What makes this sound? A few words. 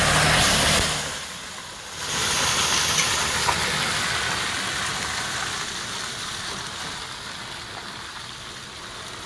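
truck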